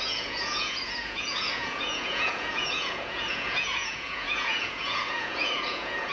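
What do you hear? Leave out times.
A seabird colony calling: many short, high calls overlapping in a dense, continuous chorus.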